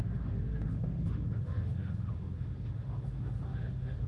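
Steady low rumble of an express passenger train running, heard from inside the coach, with faint, indistinct passenger voices in the background.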